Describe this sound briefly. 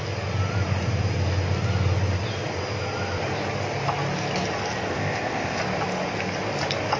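A hand mixing sauce-coated prawns in a glass bowl: faint wet squishing with a few light clicks against the glass.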